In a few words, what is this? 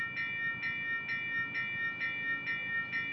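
railroad bell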